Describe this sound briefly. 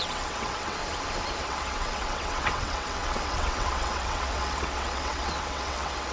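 Rural field ambience of insects trilling in steady high tones.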